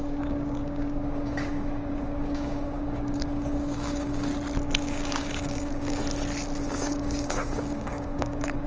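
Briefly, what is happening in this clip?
Close-miked chewing of sauce-coated Korean fried chicken (yangnyeom chicken): wet clicks, squishes and light crunches scattered throughout, over a steady low hum.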